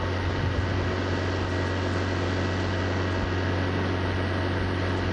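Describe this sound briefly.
Outboard motorboat engine running steadily with a constant hum.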